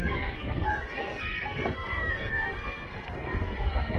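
Spectators at a track meet calling out and talking, several voices overlapping, none of them clear words.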